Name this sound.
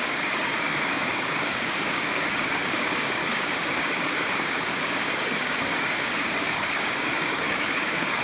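waterfall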